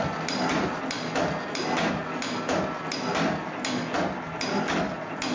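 Old stationary engine and its belt-driven generator running, with a steady sharp clacking of about three knocks a second.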